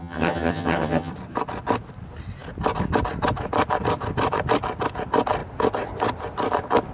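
A blade scraping fine tinder shavings off a resin-rich pine fatwood stick, in quick repeated strokes about three a second with a couple of brief pauses.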